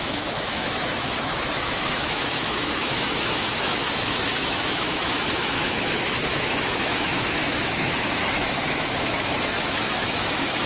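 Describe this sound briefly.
Steady rushing of a rocky mountain stream and waterfall, growing gradually louder.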